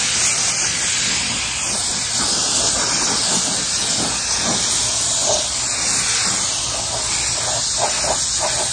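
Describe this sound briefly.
Compressed-air gravity-feed spray gun hissing as it sprays paint, triggered in bursts.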